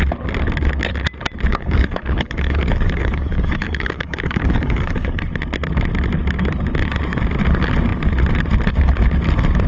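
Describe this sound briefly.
Wind buffeting the microphone of a camera on a moving mountain bike, a loud steady rumble, mixed with the knobby tyre rolling over a leaf-covered dirt trail. It drops briefly a few times.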